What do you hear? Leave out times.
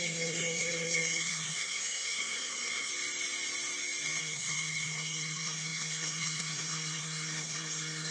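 CA-1530 CNC wood lathe turning a wooden leg. The spindle and drive run with a steady whine while the cutter shaves the spinning blank.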